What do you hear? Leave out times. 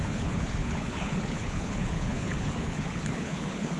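Steady rushing noise outdoors.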